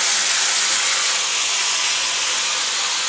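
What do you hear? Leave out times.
Ginger-garlic paste sizzling in hot oil in a frying pan.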